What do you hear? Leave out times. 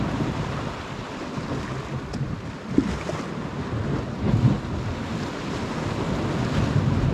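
Sea waves washing with wind buffeting the microphone: a steady rush that swells a little now and then.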